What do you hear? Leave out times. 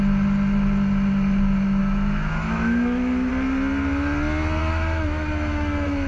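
BMW S1000RR inline-four racing engine through an Akrapovic exhaust, heard on board the bike under race riding.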